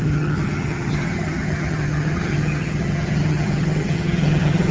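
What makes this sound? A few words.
vehicle engine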